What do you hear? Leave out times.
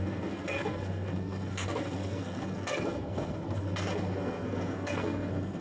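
Mountain-coaster cart moving slowly up its metal rail.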